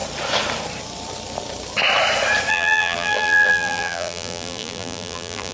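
A rooster crowing in the distance: one call of about two seconds, starting about one and a half seconds in, with a few faint clicks around it.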